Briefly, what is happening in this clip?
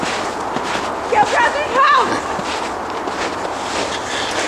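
Short vocal calls from a child over steady outdoor background hiss.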